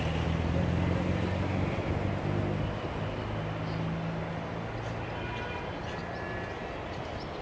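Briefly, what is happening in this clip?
Background city traffic: a steady hum of vehicles.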